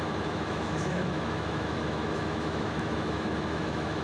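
A steady, loud hiss and hum from a microphone and PA loudspeaker system, with a man's amplified voice faint beneath it.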